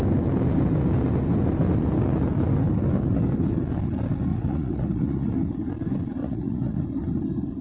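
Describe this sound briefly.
Boeing 767 jet engines at takeoff thrust, heard inside the cabin near the wing during the initial climb: a loud, deep, steady rumble.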